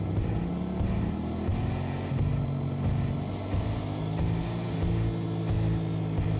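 Motorcycle engine under way, its pitch climbing over the first few seconds as it accelerates, breaking about four seconds in, then coming back higher and slowly easing off, over a steady rushing noise.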